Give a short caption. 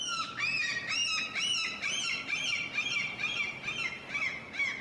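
Common gull (Larus canus) giving its long call. After a short note or two come two drawn-out high calls.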